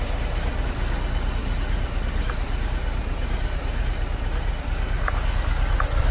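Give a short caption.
Harley-Davidson Ultra Limited's Milwaukee-Eight 114 V-twin started on the electric starter, catching after a brief crank and settling into a steady idle.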